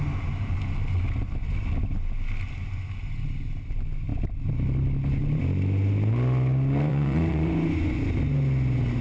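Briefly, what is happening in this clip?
Exhaust of a 2006 Audi A6 3.2 V6 with the mufflers removed and the two catalytic converters and four resonators left in, heard from under the moving car.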